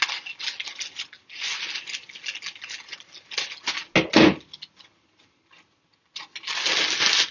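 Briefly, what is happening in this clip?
Gift wrapping crinkling and tearing in bursts as a package is unwrapped.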